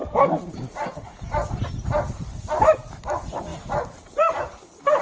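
A leashed dog barking repeatedly at a man in a padded protective suit during protection training. There are several sharp barks, spaced unevenly, with a lull in the middle.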